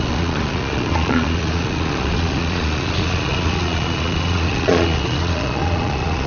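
Steady hum and hiss of electric dog-grooming equipment running, with a thin high whine, a couple of light clicks and a sharper click about five seconds in.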